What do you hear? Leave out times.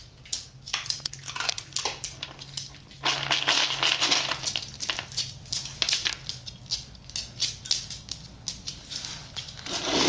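Dry dog kibble clicking and rattling in blue dog bowls as it is handled and eaten, in many small clicks with several louder rattling bursts.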